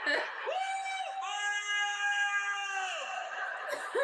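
High-pitched, drawn-out squeal of laughter: a few short bursts, then one long held note of about two and a half seconds, over faint audience laughter.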